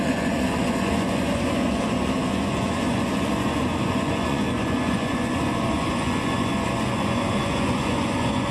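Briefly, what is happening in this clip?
Case IH 5130 Axial-Flow combine running while harvesting rye: a steady diesel engine and threshing-machinery drone with several steady whining tones, holding an even level throughout.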